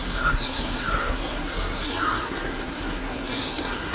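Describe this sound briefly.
Birds calling: a string of short, repeated calls, faint, over a steady low hum.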